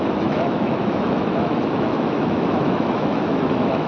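Steady, unbroken rushing of fast-flowing water.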